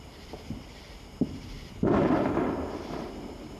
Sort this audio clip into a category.
Sound effects > Other